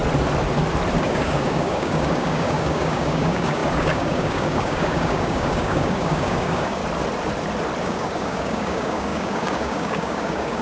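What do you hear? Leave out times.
Shallow rocky stream running, a steady rush of water spilling over a small cascade.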